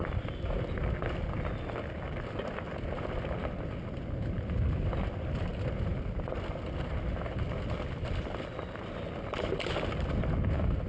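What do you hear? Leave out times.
Bicycle tyres rolling over a loose gravel track with wind buffeting the microphone, the bike rattling and knocking over bumps.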